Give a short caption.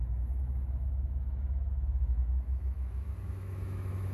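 Heavy diesel engines of snow-removal machines, a motor grader and a loader with a snow blower, running with a deep steady rumble that grows louder as they come closer.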